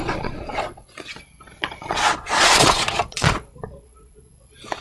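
Foil cat-treat pouches crinkling and rustling as they are handled and set down on carpet, in several irregular bursts with a sharp tap about three and a half seconds in.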